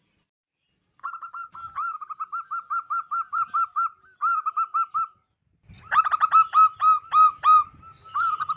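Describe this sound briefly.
Zebra dove cooing: repeated phrases of rapid, staccato trilling notes, some phrases much louder than others.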